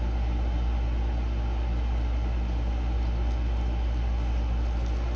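Steady low machine hum from a motor or electrical appliance running continuously, with a few faint light ticks near the middle.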